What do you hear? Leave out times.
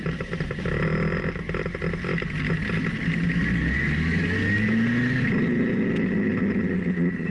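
Motorcycle engine pulling away and accelerating up through the gears: after a slow roll, the engine note rises several times and drops back at each gear change, over a steady rush of wind and road noise.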